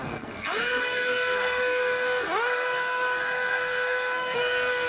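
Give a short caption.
Handheld leaf blower running with a steady high whine.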